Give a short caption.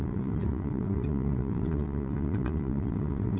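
Steady low rumble inside the cabin of a Boeing 737 MAX 8 taxiing slowly after landing, its engines at idle, with a few faint clicks.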